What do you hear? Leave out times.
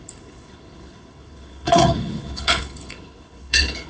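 A knife and a mandarin knocking and clinking against a glass baking dish as the fruit is peeled.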